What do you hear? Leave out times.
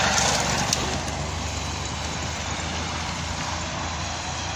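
Vehicle noise beside a snowy road.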